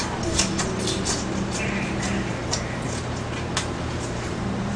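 A person chewing a mouthful of food with wet smacking mouth clicks, several a second and irregular.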